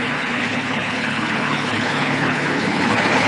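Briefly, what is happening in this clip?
A passing vehicle.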